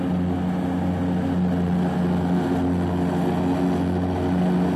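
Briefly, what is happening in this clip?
Kubota ZD331 zero-turn mower's 1.3 L diesel engine running steadily at speed.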